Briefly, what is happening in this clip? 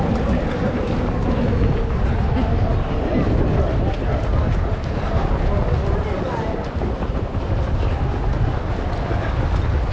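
Wind and motion rumble on a camera carried by a running runner, over the footsteps of a crowd of runners on pavement, with scattered voices.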